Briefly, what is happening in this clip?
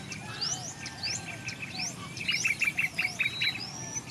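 A chorus of many wild birds calling at once: repeated quick runs of chirps and many short downward-sweeping whistles, overlapping throughout.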